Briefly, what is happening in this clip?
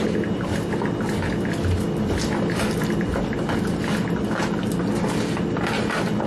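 Light clicks and clatter of a fork picking through salad in a clear plastic takeout container.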